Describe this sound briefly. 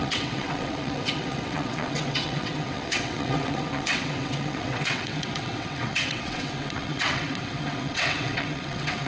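Miele PT 5136 tumble dryer running: a steady hum from the machine.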